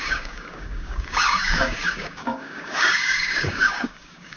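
A spinning reel's drag buzzing in three separate bursts, the last the longest, as a hooked payara pulls line off against the drag.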